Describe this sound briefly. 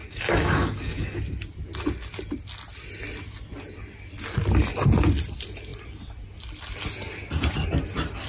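A spoon scraping thick, grainy carrot halwa out of a steel pot and knocking against the pot and a glass dish, in separate scrapes and knocks with a few sharp clinks.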